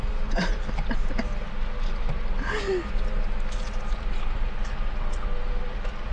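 A woman's short wordless mouth and throat sounds as she eats and thinks: a brief 'mm' about half a second in and a falling hum around three seconds. A steady low background hum inside a car runs under them.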